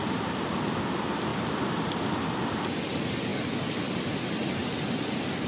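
Steady rushing of a nearby river, an even noisy wash, with a few faint crackles from the wood fire.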